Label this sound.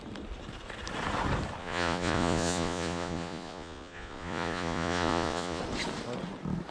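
skis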